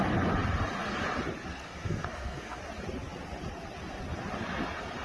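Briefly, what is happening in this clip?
Strong wind buffeting the microphone, with the rushing jet noise of a Boeing 737 airliner passing close as it lands.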